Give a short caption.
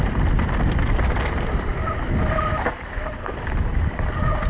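Wind buffeting a helmet-mounted camera's microphone on a fast mountain-bike descent, with the tyres rumbling and the bike rattling over a rough dirt trail.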